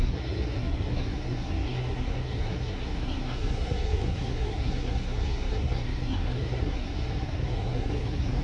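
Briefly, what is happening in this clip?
Cabin sound of a Volvo B9TL double-decker bus under way, heard on the upper deck: the steady low rumble of its six-cylinder diesel engine and the road.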